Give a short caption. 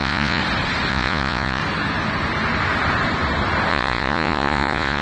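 Steady hiss of city traffic on a rain-soaked street: car tyres running on wet asphalt, over a low rumble.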